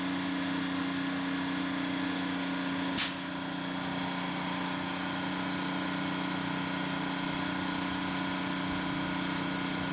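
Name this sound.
crane engine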